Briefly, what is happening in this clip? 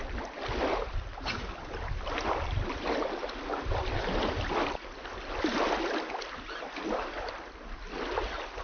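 Wind buffeting the microphone in uneven gusts, with small waves lapping at a sandy shore.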